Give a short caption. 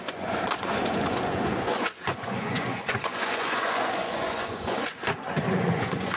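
Skateboard wheels rolling over rough pavement with a steady rumble. It is broken again and again by sharp clacks and knocks of the board against the ground and ledges.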